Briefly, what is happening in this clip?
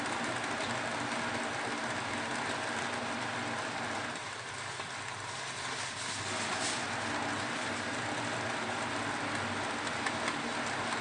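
Steady rumble and hum of a gas stove burner heating a foil-wrapped tilapia packet.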